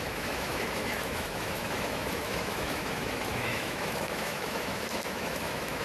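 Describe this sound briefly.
Steady heavy rain falling on open concrete, with a few faint knocks of a cleaver chopping coriander on a wooden block.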